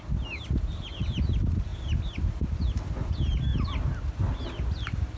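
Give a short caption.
A flock of hens and half-grown chicks clucking and peeping.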